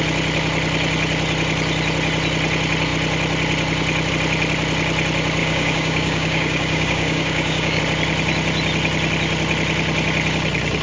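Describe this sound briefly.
Kubota B1161 compact tractor's three-cylinder diesel engine idling steadily.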